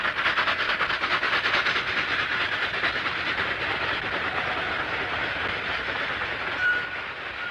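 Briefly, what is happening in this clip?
Rio Grande narrow-gauge steam locomotive working hard with a freight train.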